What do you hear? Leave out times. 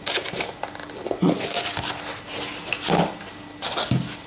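A hand rubbing and pressing paper onto glued cardboard in scratchy strokes, with a few sharp knocks from the box being handled.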